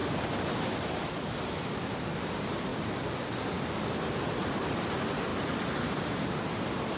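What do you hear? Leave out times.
Ocean surf breaking and washing up the sand.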